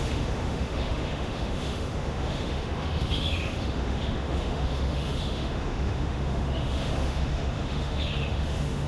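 Outdoor background noise: a steady low rumble with short, high bird chirps coming on and off.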